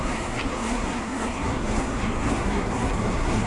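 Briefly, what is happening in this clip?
Steady rolling and wind noise of a bicycle ride on a clip-on lavalier mic.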